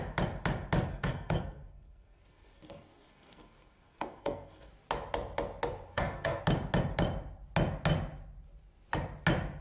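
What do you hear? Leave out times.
Wood chisel chopping out the waste in a mortise cut into a wooden beam.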